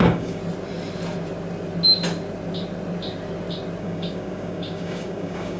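Stainless-steel saucepan set down on a glass induction hob with two sharp clacks, then the hob's touch controls beep: one sharp beep about one and a half seconds in, followed by a run of softer short beeps about every half second as the power is set. A steady low hum runs underneath.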